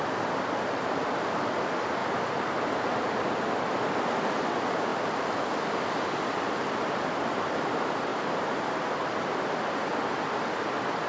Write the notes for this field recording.
Wissant (Pas-de-Calais - Côte d'Opale), Fin d'après-midi, la mer s'est retirée. IL faut marcher un peu pour avoir les pieds dans l'eau. Les micros sont à quelques mètres des vagues. ZOOM F3 + Neumann KM 184